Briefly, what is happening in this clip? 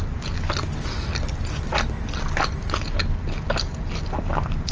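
Close-miked biting and chewing of a shawarma wrap, with many small sharp crunches and wet mouth clicks over a steady low hum.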